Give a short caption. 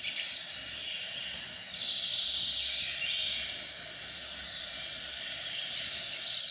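Many birds chirping at once, a dense, unbroken chorus of quick high chirps and trills.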